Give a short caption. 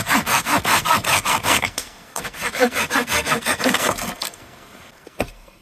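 A hand saw cutting through wooden sticks in two loud runs of quick, rapid strokes.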